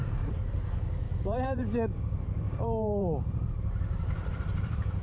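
Steady low rumble of wind on the microphone and road noise from a small motorcycle rolling slowly along the road, with two short exclamations from the rider in the middle.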